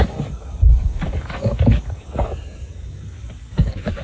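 Comic books in plastic bags with backing boards being flipped through by hand in a cardboard long box: soft irregular taps, knocks and plastic rustles, with a dull knock about a second in and a sharper click near the end.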